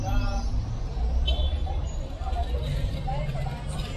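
Street traffic: car engines running at low speed, a steady rumble, with people's voices in the street.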